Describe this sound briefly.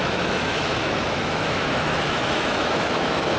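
Airliner jet engines running with a steady rushing noise.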